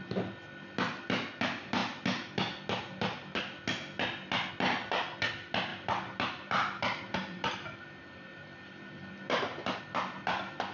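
Metal rod repeatedly striking the rind of a pomegranate half held over a bowl, knocking the seeds out: a quick run of sharp knocks about three a second, a pause of about two seconds, then another run.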